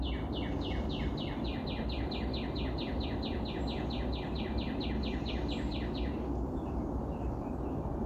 Soundscapes > Nature
A northern cardinal sings amongst other birds.